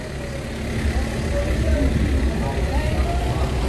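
Outdoor night-time background noise: a steady low rumble with faint distant voices.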